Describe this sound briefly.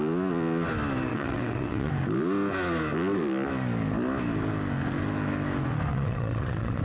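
Motocross dirt bike engine revving hard under acceleration and backing off, its pitch climbing and falling over and over as the rider rides the track.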